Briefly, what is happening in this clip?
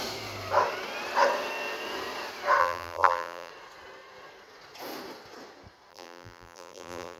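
Automated side-loader garbage truck working a cart.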